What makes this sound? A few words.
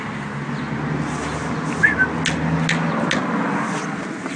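whistling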